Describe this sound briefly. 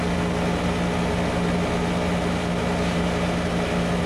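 A steady machine hum with a few sharp clicks as the controls of a welding machine are set.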